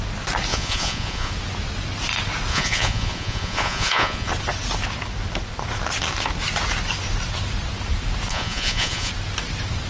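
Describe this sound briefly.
Paper pages of a CD booklet being turned by hand: a series of short, faint rustles and flicks.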